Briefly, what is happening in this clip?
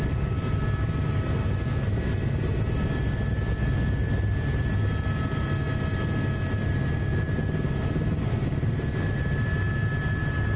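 Helicopter in flight, heard from inside the cabin: a loud, steady low thrum of the rotor with several steady high whining tones from the drivetrain above it.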